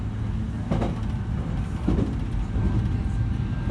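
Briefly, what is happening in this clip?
JR Kyushu 819 series battery-electric train running, heard from inside at the front.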